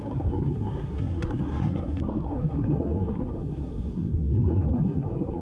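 Low, muffled underwater rumble of water noise picked up by a submerged camera, steady with a slight swell near the end.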